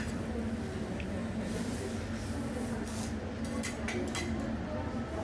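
Cutlery and dishes clinking lightly a few times, with a cluster of clinks about three and a half seconds in, over a steady low hum of the restaurant.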